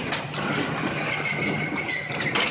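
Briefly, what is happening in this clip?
Corrugated cardboard partition assembly machine running.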